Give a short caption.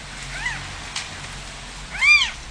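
Orphaned newborn kittens mewing.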